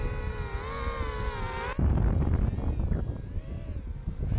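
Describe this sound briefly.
Brushless motors of a micro 113 mm quadcopter (Racerstar 1306 motors on a 3S battery) whining, the pitch wavering up and down with the throttle.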